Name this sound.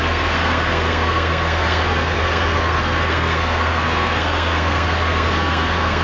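aircraft engine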